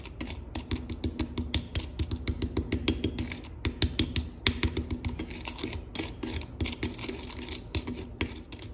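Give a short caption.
Close-up handling sounds of a DIY candy kit.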